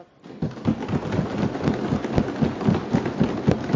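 Many people applauding by thumping their desks, a dense run of thuds that starts about half a second in and keeps going.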